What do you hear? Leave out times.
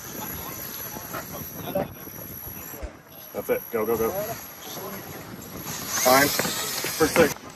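Indistinct voices of nearby people, heard on and off, over a steady high hiss.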